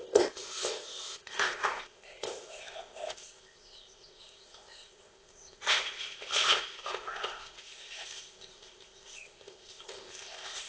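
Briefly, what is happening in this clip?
Packaging being unpacked by hand in bursts: plastic wrap and packing tape crinkling and peeling, a utility knife slicing tape on a cardboard box, cardboard tearing open, and foil wrapping crinkling.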